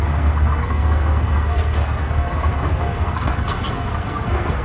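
Steady low rumble of a moving vehicle heard from inside, with a few short clicks or rattles about two and three and a half seconds in.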